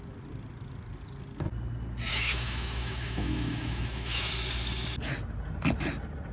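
Raw chicken sizzling in hot oil in a steel frying pan for about three seconds, followed by a knife chopping a yellow pepper on a cutting board, three sharp knocks about a second apart.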